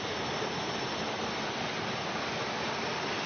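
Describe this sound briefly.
Small waterfall spilling over a low rock ledge into a pool: a steady, unbroken rush of falling water.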